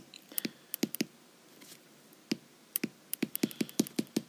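Stylus tip clicking and tapping on an iPad's glass screen while handwriting. A few sharp taps in the first second, a short pause, then a quick irregular run of clicks from about halfway.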